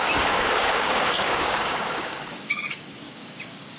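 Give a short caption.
Outdoor nature ambience: scattered bird chirps over a steady high insect drone.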